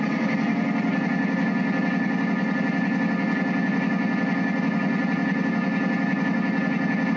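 Model freight train running past on the layout: a steady, loud low rumble like an engine, with a fine rapid pulse and a thin high whine over it.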